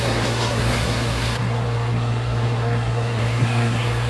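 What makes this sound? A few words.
engine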